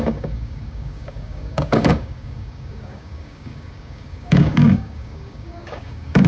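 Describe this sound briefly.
Plastic food storage containers being set down and pushed into place on a kitchen cabinet shelf: a series of irregular hollow knocks and thunks, some coming in quick clusters.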